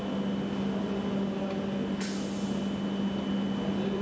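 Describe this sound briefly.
E7 series Shinkansen trainset standing at the platform and running, a steady hum with a low tone and a high thin whine.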